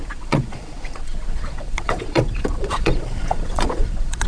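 Water slapping against the hull of a small fishing boat at sea, with a steady low rumble and a few sharp knocks scattered through it.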